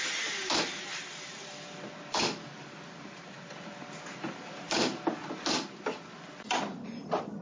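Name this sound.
tapping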